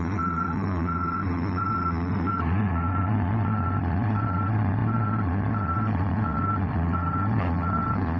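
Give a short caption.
A reversing alarm beeping at one steady pitch, evenly repeated, over the low, steady drone of heavy diesel construction machinery engines.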